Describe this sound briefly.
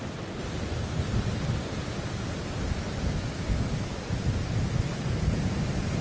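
Wind buffeting the camera microphone in uneven low gusts over a steady rushing noise.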